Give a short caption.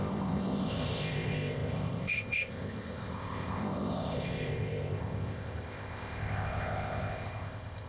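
Old military vehicles driving past one after another, among them DAF YA126 army trucks: engine sound swelling and fading with each pass.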